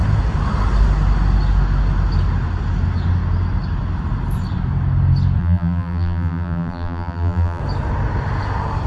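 Steady low rumble of an engine running in the background.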